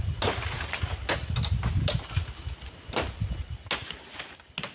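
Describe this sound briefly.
Brush and woody stems being cut and broken at the base of a tree: a string of about eight sharp snaps and knocks at irregular intervals.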